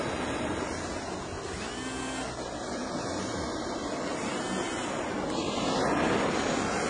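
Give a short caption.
Handheld gas-canister blowtorch burning with a steady rushing hiss, its flame played over faded black plastic scooter trim to heat-darken it.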